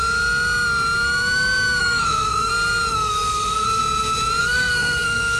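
FPV quadcopter's motors whining: several steady high tones that waver slightly up and down together, over a low rumbling noise.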